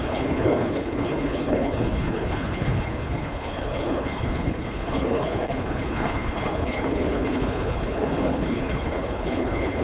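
Freight train of multilevel autorack cars rolling past at a steady pace: continuous rumble and clatter of wheels on rail. A thin, steady high tone runs through it.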